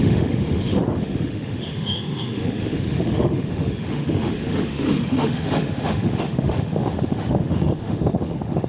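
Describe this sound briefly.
Empty freight flat wagons rolling past, their wheels clattering steadily over the rail joints in a continuous rumble.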